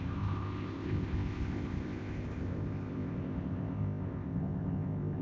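Rushing hiss of fountain water jets and their spray falling back into the lake, over a steady low rumble. The hiss fades about halfway through as the jets drop.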